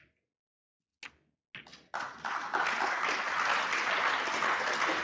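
A few sharp knocks of snooker balls as the black is potted, then audience applause that swells up about one and a half seconds in and carries on steadily.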